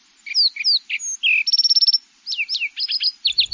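Small songbirds chirping and singing: a quick series of short whistled notes, some rising and some falling, with a fast trill about halfway through.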